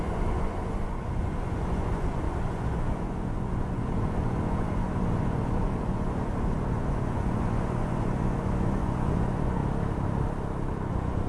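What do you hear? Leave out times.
Suzuki Address 110 scooter's single-cylinder four-stroke engine running under way, its pitch rising and falling gently as the throttle and speed change, over a steady low rumble.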